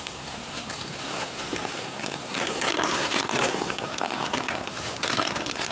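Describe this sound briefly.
Birch-twig fire crackling in a small wood-burning camp stove under a cast iron skillet of omelette, with scattered sharp pops.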